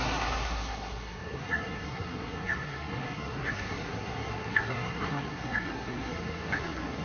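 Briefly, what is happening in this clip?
Double-decker buses running and moving off through a bus interchange, their diesel engines rumbling steadily.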